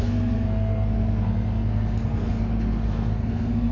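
Scania K230UB city bus's rear-mounted five-cylinder diesel engine and drivetrain running under way, heard from inside the passenger saloon: a loud, steady low rumble with a held tone that drops slightly in pitch near the end.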